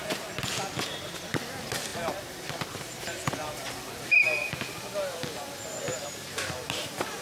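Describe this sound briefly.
A futnet ball being kicked and bouncing on a clay court during a rally: a run of sharp, irregular thuds.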